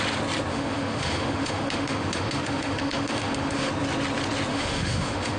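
Hand float rubbing over wet concrete, with a quick run of light clicks in the middle and a soft thump near the end.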